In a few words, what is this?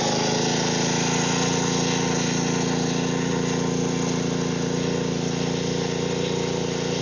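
small engine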